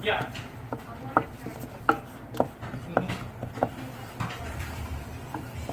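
Wooden spoon stirring a thick sauce in a stainless steel saucepan, knocking against the side and bottom of the pot in a string of irregular sharp taps, about two a second. The loudest tap comes right at the start.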